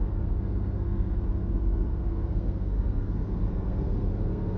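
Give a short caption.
Steady low rumble of a car driving, heard from inside the cabin: engine and tyre noise.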